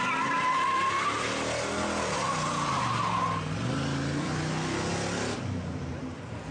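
Pickup truck doing a burnout: the rear tyres squeal in a wavering high screech while the engine revs up and down. The squeal fades about three seconds in, and the engine and tyre noise falls away about five seconds in.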